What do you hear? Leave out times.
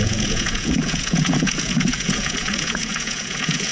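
Underwater water noise picked up through a camera's waterproof housing: a steady muffled hiss and rumble.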